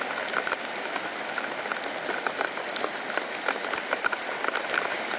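Steady rain pattering on the tarp overhead: a dense run of drop ticks over an even hiss.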